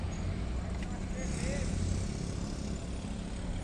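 Street traffic noise: a steady low rumble of vehicle engines, with a motorcycle riding past.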